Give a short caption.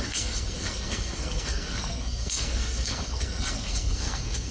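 A hiker walking through a tunnel.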